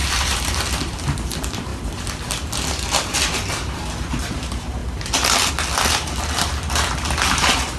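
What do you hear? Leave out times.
Goldendoodle puppies chewing and tugging plush dog toys: faint, irregular crackling of the crinkle filling inside the toys.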